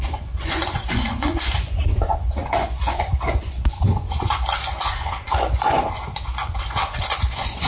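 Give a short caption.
Old English sheepdog eating from a stainless steel bowl.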